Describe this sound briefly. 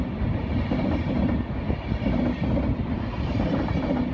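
Locomotive-hauled passenger train passing through without stopping.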